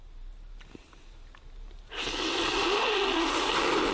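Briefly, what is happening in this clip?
Loud slurping as a man sucks fat out of a cooked catfish head with his lips.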